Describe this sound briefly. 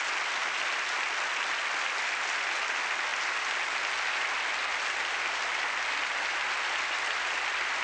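Theatre audience applauding steadily and densely, without let-up.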